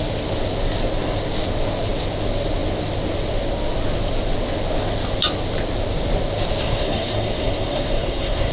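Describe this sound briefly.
Khanom buang batter being spread in thin rounds on a hot flat metal griddle with a small metal spatula: steady scraping and a light sizzle, with a few sharp metal clinks.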